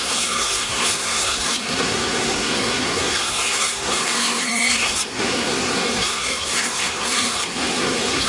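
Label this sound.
table saw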